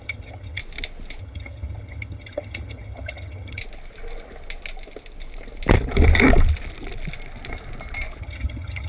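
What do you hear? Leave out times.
Underwater sound heard through a camera housing on a speargun: a faint hiss with scattered small clicks.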